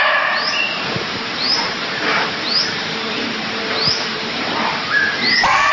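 Barking deer (red muntjac) giving loud short barks, one at the very start and another about six seconds later, with fainter calls between. A short high chirp repeats about once a second behind them.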